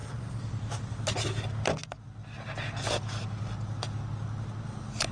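Handling noise as the camera is moved and set down on the car's trunk lid: scraping and rubbing, a sharp knock about two seconds in, and lighter clicks later, over a steady low hum.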